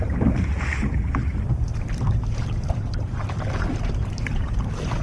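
Wind buffeting the microphone with a steady low rumble over water splashing and lapping around a kayak as it is paddled, with many small irregular splashes.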